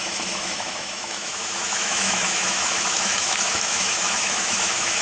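Chicken korma gravy of chicken, yogurt and almond paste bubbling hard in a wok: a steady hiss of many small popping bubbles.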